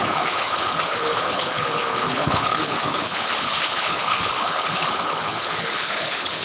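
Heavy rain falling steadily, with water streaming off the edges of corrugated tin roofs.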